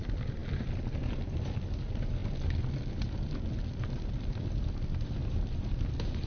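Charcoal burning in two chimney starters, with scattered crackles and pops over a steady low rumble.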